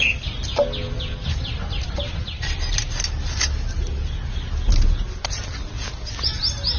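Fish pieces dropped into a steel bowl, which rings briefly twice, then clicks and a heavy thud about five seconds in as a grass carp is cut on an upright boti blade. A bird chirps repeatedly in the background.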